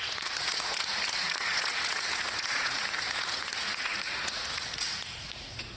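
Audience applauding: many hands clapping together, loud at first and dying down near the end.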